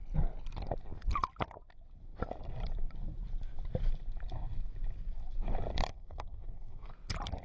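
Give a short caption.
Underwater water noise, gurgling and sloshing against the camera's waterproof housing, with many short knocks and clicks scattered throughout.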